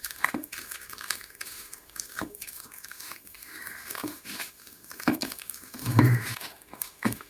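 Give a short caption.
A bare hand squishing and kneading flour and water into thick batter in a steel plate: irregular wet squelching and crunching, with a couple of louder thuds.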